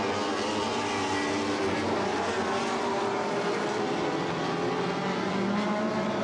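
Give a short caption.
Several DII midget race car engines running hard together on a dirt oval, their pitches overlapping and rising and falling as the cars go round.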